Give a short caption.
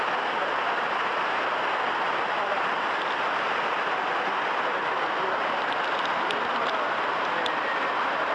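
Steady rushing of an underground stream, an unbroken noise echoing through the cave.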